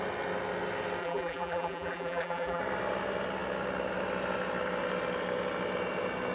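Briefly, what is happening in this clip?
Ultralight aircraft engine and propeller droning steadily. Its pitch drifts slowly down.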